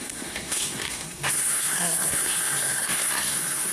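A few light metallic clicks, then, about one and a half seconds in, a sudden, steady high hiss of steam escaping from a small live-steam miniature locomotive.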